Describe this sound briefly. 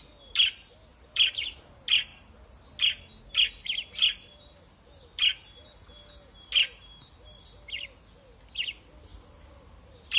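Small caged birds chirping.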